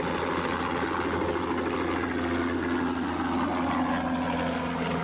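Light helicopter hovering low, its engine and rotor running steadily with a low drone and a faint high whine.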